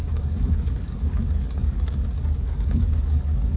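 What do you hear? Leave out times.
A car driving in the rain: a steady low rumble of engine and road noise, with a few faint scattered ticks.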